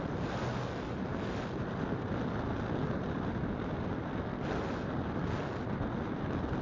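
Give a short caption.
Radio-controlled model airplane in flight, heard from a camera mounted on the plane: a steady rush of propeller and wind noise with a few short crackles.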